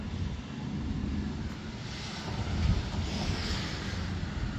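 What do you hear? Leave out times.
Street traffic going by with a steady low rumble and passing vehicles swelling now and then.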